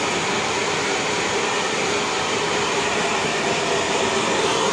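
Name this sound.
hair dryer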